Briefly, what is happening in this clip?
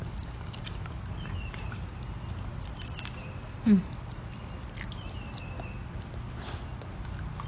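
A dog gnawing and licking at a raw whole lake herring held in a hand, giving faint wet chewing with scattered small clicks.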